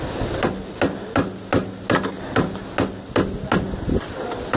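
Hand hammer striking the metal rear swingarm and chain area of a dirt bike: about a dozen sharp blows at two to three a second, with a pause of about a second after four seconds.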